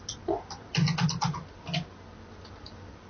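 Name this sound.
computer mouse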